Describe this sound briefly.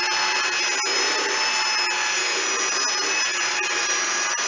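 A small Ridgid 3x18 belt sander runs with a steady high motor whine, its worn 100–120 grit belt sanding sideways across the painted wooden shell of a vintage Slingerland Radio King snare drum to level a hump over glued cracks.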